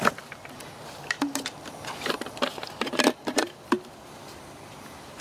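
A string of short clicks and knocks of camp cooking kit being handled around a steel billy can of dry bannock mix. They stop about four seconds in, leaving only a faint steady background.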